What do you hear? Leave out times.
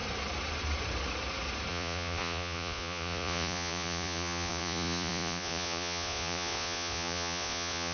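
Gear hobbing machine running, its cutter cutting teeth into a steel gear blank under cutting oil: a steady machining noise.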